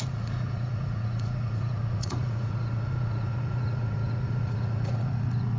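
A steady low mechanical hum, with two sharp clicks about half a second and two seconds in.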